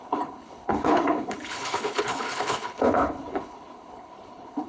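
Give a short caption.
Handling sounds of a metal wood-stain can on a wooden workbench: several knocks and scrapes.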